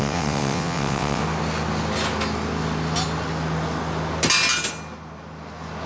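Steady construction-site din over highway traffic, with a constant low engine hum. A couple of faint clinks, then one sharp metallic clank about four seconds in, after which the noise drops away somewhat.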